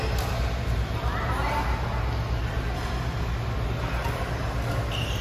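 Badminton doubles play on an indoor court: a racket hitting the shuttlecock near the start, then players' voices and a short high squeak near the end, over a steady low hum.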